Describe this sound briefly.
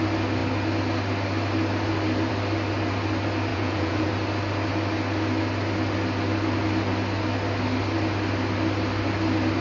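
Steady machine hum from a running electric motor: a constant low drone with a few steady tones above it and an even hiss, unchanging throughout.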